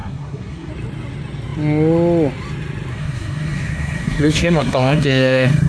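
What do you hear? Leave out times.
A car approaching along the road.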